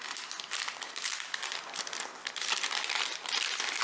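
A paper gift bag rustling and crinkling in quick, irregular crackles as it is unfolded and opened by hand.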